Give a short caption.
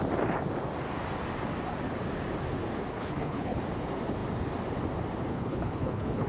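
Wind buffeting the microphone over small surf breaking on a sandy beach, swelling louder now and then.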